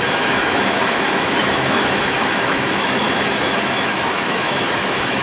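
Tank cars of an oil train rolling past, a steady rumble of steel wheels on rail with faint high squeaks. A short sharp click comes just before the end.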